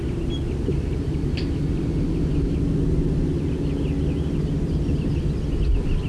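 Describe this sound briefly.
Birds chirping in many short, high, downward-sliding notes over a steady low hum.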